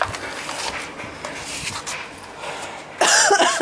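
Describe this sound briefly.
Plastic plant pot being tipped onto its side on a tiled floor, with quiet scraping and loose soil rustling.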